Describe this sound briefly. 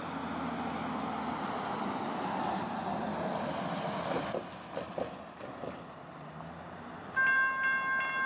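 A CSX freight train approaching, its rumble growing louder.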